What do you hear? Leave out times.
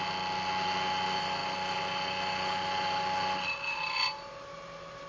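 Vertical milling machine taking a light cut in an aluminum part with a half-inch high-helix end mill: the spindle runs steadily under a loud cutting noise.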